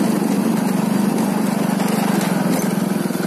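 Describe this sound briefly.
Motorcycle engine running steadily while riding along a rough track.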